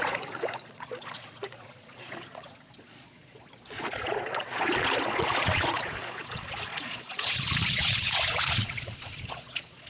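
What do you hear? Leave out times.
Pool water splashing, trickling and lapping as a golden retriever paddles through it. The sound comes and goes.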